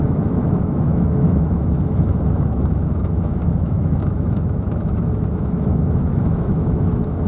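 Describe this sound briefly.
Steady low rumble inside the cabin of an Airbus A380 during its landing roll, ground spoilers raised.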